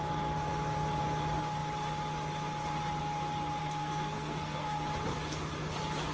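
Steady hum of a running electric fan, with a constant high tone over it. A few faint light clicks come about five and a half seconds in.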